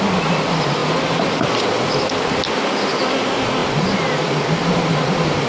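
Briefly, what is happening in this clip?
Honey bees buzzing around an open hive and a comb frame crowded with bees, one buzz wavering up and down in pitch.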